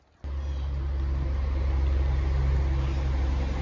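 A steady, low mechanical hum that starts suddenly about half a second in.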